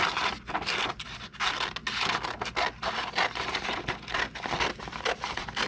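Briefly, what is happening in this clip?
Scissors cutting through a sheet of printer paper: a long run of irregular snips, with the paper crinkling as it is held and turned.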